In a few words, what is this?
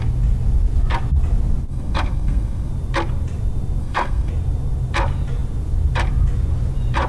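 clock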